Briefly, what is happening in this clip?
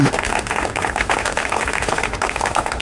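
A small crowd clapping, a scattered round of applause.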